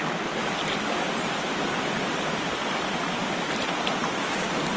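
Running water rushing steadily, an even hiss with no breaks.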